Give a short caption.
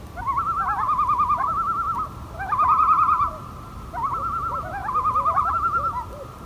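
Common loon giving its tremolo call: four bouts of rapid, wavering, laughing notes.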